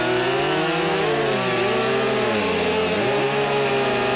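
Several Husqvarna two-stroke chainsaws (445E, 550XP Mark II and 572XP) running at full throttle while cutting through logs together. Their engine notes dip and recover under load, one sagging deeply about three seconds in before climbing back.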